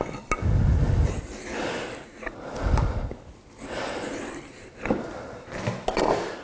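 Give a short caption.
Marking gauge drawn along the edge of a wooden rail, scoring the groove line to prevent tearout.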